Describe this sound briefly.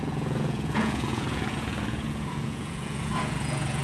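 An engine running steadily with a low hum.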